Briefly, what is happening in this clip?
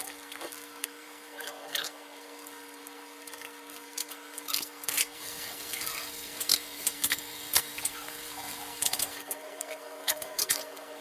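Tie-dye squirting from plastic squeeze bottles onto damp folded cotton towels, in short hissing spurts, with scattered clicks and taps of bottles against the plastic tubs. A steady hum runs underneath.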